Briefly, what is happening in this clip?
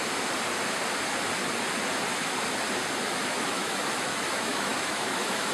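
A waterfall rushing over rock ledges into a rocky stream, a steady loud rush of water.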